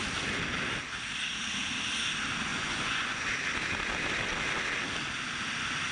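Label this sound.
wind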